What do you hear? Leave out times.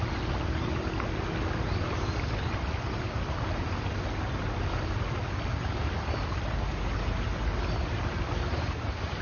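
Steady sound of flowing river water, an even hiss with a low rumble beneath it, with faint short chirps scattered through it.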